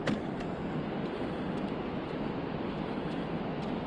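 Steady rumbling wind noise on the microphone, with a single sharp click about a third of a second in.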